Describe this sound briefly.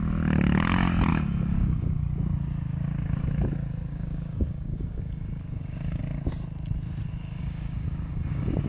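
Quad bike engine running at a distance.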